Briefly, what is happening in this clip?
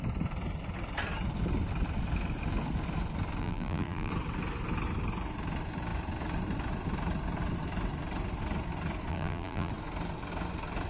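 Sonalika tractor's diesel engine running steadily under load as it drags a soil-scraping karaha through loose earth.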